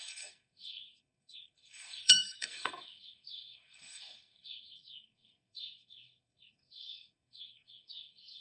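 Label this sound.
paintbrush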